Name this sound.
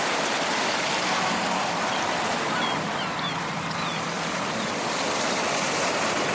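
ocean waves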